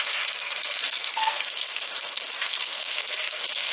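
Food sizzling in a hot pan: a steady crackling hiss. A brief single tone sounds about one and a half seconds in.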